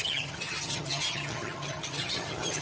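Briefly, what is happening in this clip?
A flock of budgerigars chattering and chirping continuously, with sharp squawks mixed in, over a steady low hum.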